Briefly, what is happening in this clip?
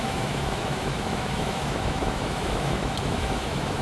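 Regal motorboat underway at a steady cruising speed: the engine drones evenly over the rush of water from the hull and wake.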